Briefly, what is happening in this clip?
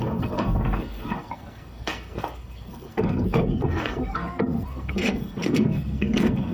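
VW Golf Mk1 gear linkage and gearbox selector being worked through the gears, giving irregular clicks and clunks as the freshly fitted gear links are checked for selecting.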